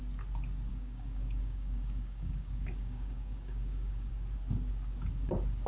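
A steady low hum with faint scattered clicks, then two or three soft, short knocks close together near the end.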